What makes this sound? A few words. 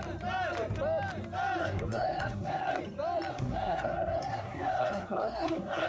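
crowd chant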